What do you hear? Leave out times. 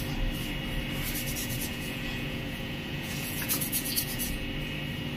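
Fingers rubbing and working through oiled, wet hair against the scalp: a faint crackly rustle that comes and goes in spells.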